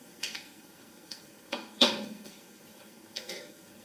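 Short sharp clicks of flat pieces being moved and set down on a wall-mounted demonstration chess board: four or so separate clicks, the loudest about two seconds in.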